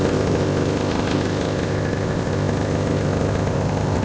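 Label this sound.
riding mower engine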